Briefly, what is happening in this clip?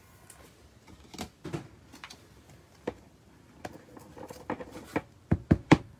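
Trading cards and a clear plastic card sleeve handled by hand on a table mat: soft rustling with scattered light clicks and taps, ending in a quick run of three sharper clicks.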